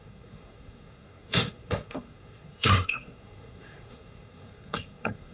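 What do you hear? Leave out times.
A few scattered clicks and knocks of hands handling equipment.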